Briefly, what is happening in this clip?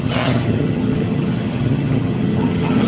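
Steady low electrical hum from a running kitchen machine.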